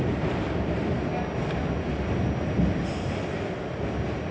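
Interior noise of a Kawasaki R68A subway car moving along a station platform: a steady rumble of the car and its wheels on the rails, with a brief hiss about three seconds in.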